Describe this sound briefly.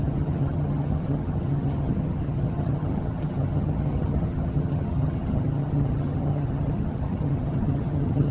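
Electric suburban train running, heard from on board: a steady low rumble with a constant electrical hum underneath.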